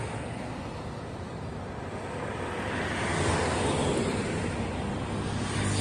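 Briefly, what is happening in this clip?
Vehicles passing one after another on a highway, each swelling and fading over a steady traffic rumble, about six passes.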